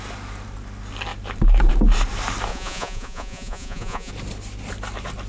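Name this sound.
glass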